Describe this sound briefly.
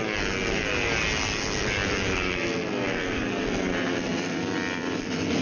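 A pack of 150cc four-stroke underbone race motorcycles running hard, several engines at once, their pitches sweeping up and down as they rev and shift.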